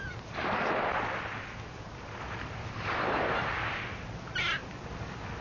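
A gull giving a short thin cry near the start and another brief call about four and a half seconds in, over two slow swells of waves washing ashore.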